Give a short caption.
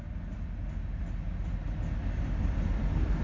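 Colas Rail freight train approaching and passing close by, the rumble of the locomotive and its wagons growing steadily louder.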